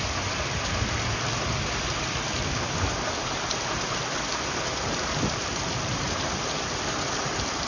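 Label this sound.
rain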